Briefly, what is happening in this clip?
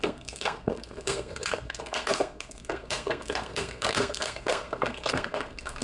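Plastic packaging of a boxed action figure being handled and pulled apart: a dense, irregular run of crinkling and clicking that eases off for moments now and then.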